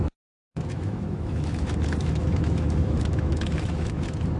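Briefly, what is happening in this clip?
Steady, even roar of a jet airliner's cabin in flight, engine and air noise sitting low.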